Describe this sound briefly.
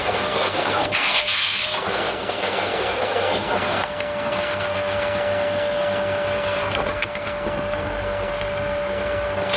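Vacuum cleaner running with a steady whine and scattered knocks and scrapes as the nozzle works over the car's interior.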